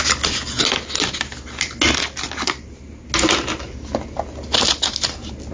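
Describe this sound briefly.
Stiff clear plastic packaging of a laptop memory stick being handled and opened.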